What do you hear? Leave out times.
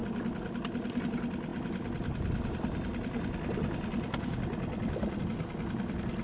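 Small outboard motor of a skiff running steadily at slow trolling speed.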